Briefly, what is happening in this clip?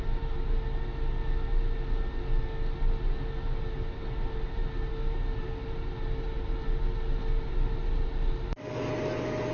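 A Başak 2110S tractor's engine runs steadily under way, heard from inside the cab, with a heavy low rumble and a steady whine.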